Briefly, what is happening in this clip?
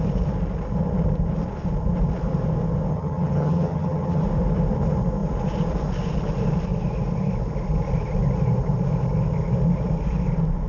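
Steady wind rush buffeting the microphone, with road rumble, while descending a mountain road at speed.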